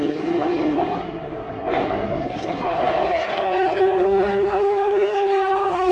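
Ferrari FXX-K track cars' V12 engines held at high revs, a steady high-pitched note. After a short dip about two seconds in, the note comes back, rising a little and then falling near the end as a car passes.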